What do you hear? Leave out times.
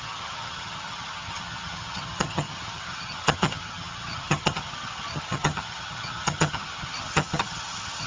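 Slide hammer pulling dents from a steel car door.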